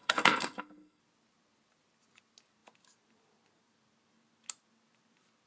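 Close handling sounds at a worktop: a brief loud scrape or rustle near the start, then a few light clicks and one sharper tick as fingers and a small plastic medicine syringe work liquid medication into slices of sausage.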